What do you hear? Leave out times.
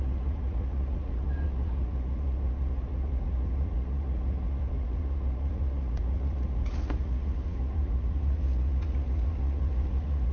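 JR KiHa 47 diesel railcar running along the line, heard from on board: a steady low rumble of the diesel engine and wheels on the rails, with a brief click or two from the track.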